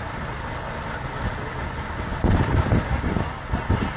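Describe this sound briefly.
Small hand-cranked wooden threshing machine being turned while sheaves of corn are fed into it: a steady mechanical whirr.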